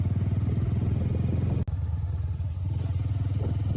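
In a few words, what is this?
motorcycle engine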